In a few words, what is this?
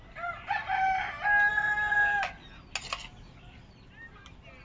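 rooster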